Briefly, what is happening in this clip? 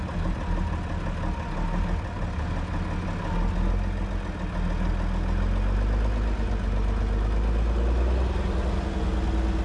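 Praga V3S six-wheel trial truck's diesel engine running under load as the truck crawls over rough dirt, its revs rising and falling several times.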